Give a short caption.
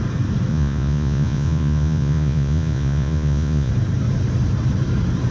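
Steady road noise and engine drone inside a moving car's cabin at highway speed.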